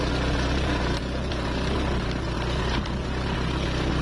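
A motor vehicle engine running steadily, with a constant rush of road and wind noise, as heard while travelling along a road.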